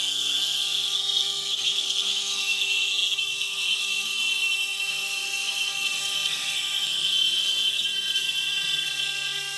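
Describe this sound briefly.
AXYZ CNC router spindle running with a steady high-pitched whine while its small end mill cuts a circular groove in a wooden board, with a hiss of cutting noise over it.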